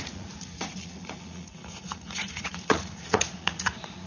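Oracle cards being handled: faint soft clicks and slides as the deck is picked up and a card is drawn, with a few sharper taps about three seconds in, over a faint steady low hum.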